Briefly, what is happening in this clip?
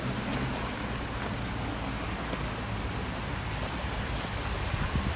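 Water running steadily in a garden stream over stones, an even rushing sound.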